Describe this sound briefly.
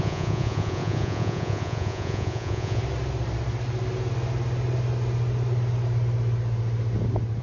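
Speedboat engine running steadily under way: a deep, even drone with the rush of water along the hull, heard from inside the cabin.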